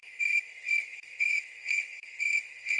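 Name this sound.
insect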